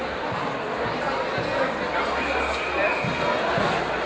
The mass is still excited by some sounds of two canons, the bells of the church are playing a tune, a marching band crosses the square in front of the church.